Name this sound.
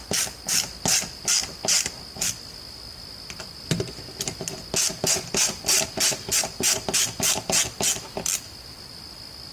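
ratcheting screwdriver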